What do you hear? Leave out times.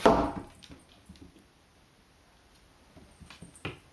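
A kitten and an adult cat scuffling on a wooden floor.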